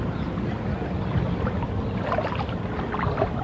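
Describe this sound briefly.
Legs wading through shallow sea water, with light, irregular splashing and sloshing. A low rumble of wind on the microphone runs underneath.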